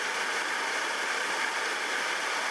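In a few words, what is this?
river rapids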